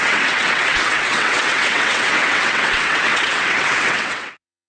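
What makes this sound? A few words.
applause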